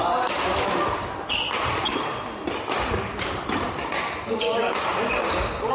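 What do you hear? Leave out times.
Several people talking and calling out, echoing in a large gymnasium, with many sharp knocks and taps from badminton play: rackets hitting shuttlecocks and shoes on the wooden court floor.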